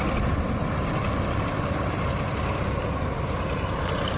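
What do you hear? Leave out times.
Two tractor diesel engines, a Sonalika DI-740 and a Mahindra 255, running steadily as one tows the other with a loaded trolley through mud.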